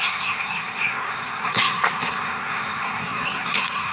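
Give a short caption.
Soccer ball struck hard with the foot.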